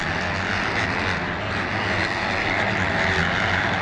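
Several motocross bikes racing around the track at once, their engines overlapping and rising and falling in pitch as the riders rev and shift.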